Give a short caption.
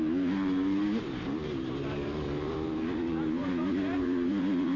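Motocross bike's engine under hard throttle, its pitch rising and falling as the rider accelerates and shifts.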